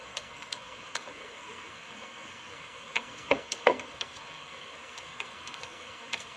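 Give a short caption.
Banana halves frying in hot oil in a stainless steel pan, a steady faint sizzle, with metal tongs clicking against the pan as the pieces are moved and turned.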